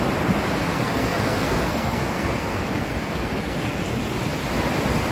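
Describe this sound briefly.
Sea surf washing onto a sandy beach, with wind buffeting the microphone: a steady rushing noise that swells a little now and then.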